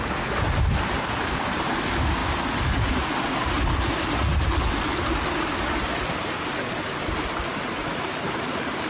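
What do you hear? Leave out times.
Mountain stream rushing steadily over rocks, with a few short low thumps here and there.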